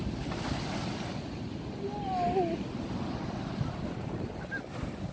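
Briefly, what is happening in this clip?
Rough sea surf breaking and washing against a rock breakwater, with wind buffeting the microphone.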